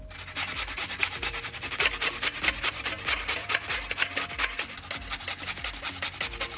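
Fresh coconut scraped up and down the fine side of a stainless steel box grater: a fast, even run of scraping strokes, several a second, starting just under half a second in.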